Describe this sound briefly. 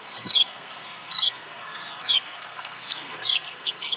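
Lombok yellow white-eyes (kecial kuning) calling.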